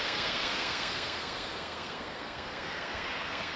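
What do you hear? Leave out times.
Ocean surf breaking and washing up on a sandy beach.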